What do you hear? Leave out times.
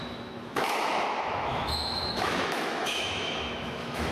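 Squash ball being struck by rackets and smacking off the court walls in an irregular series of sharp hits, with players' shoes squeaking on the wooden court floor.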